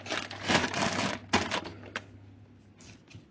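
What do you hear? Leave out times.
Packaging crinkling and tearing.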